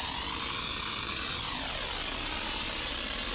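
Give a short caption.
Self-service car wash pressure lance spraying a jet of water and foam onto a wheel and tyre: a steady hiss whose tone wavers slowly as the nozzle sweeps across the surfaces.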